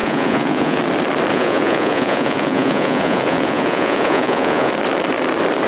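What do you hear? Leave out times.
Dense aerial fireworks barrage: shells bursting and crackling stars going off so thickly that the bangs run together into one steady, unbroken din.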